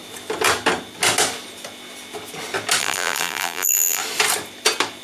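Irregular metal clicks and knocks as a small supporting bracket is worked loose and lifted out of a Yamaha AS500 amplifier's chassis. About three and a half seconds in, a small metal part gives a brief bright ring.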